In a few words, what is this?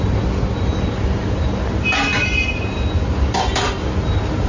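utensils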